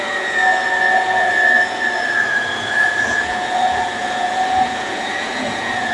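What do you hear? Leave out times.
Mixer-grinder food processor motor kneading bread dough in its jar, a whine that wavers slowly up and down in pitch as the dough loads the blade.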